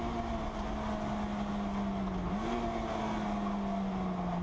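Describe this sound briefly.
Citroën Saxo race car's four-cylinder engine heard from inside the cabin, its revs falling and rising as the car slows for corners and accelerates.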